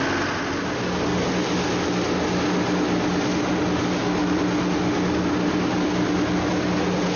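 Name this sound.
motorboat engine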